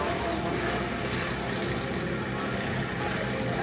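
Landini 9880 tractor's diesel engine running steadily at idle while hitched to the pulling sled, an even low engine note.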